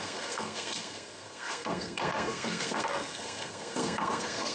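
Screw being driven by hand with a screwdriver through a thick cardboard tube into a wooden board: short, irregular creaks and scrapes as the screw bites and turns, the clearest about two seconds in, around three seconds and just after four seconds.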